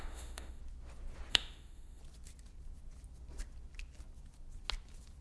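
Joints in the hand and wrist popping during a chiropractic extremity adjustment: several separate sharp cracks spread out, the loudest about one and a half seconds in.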